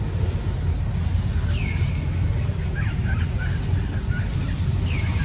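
Tropical forest ambience: a steady high-pitched insect drone, with two short falling bird chirps about one and a half and four and a half seconds in and a few softer chirps between them.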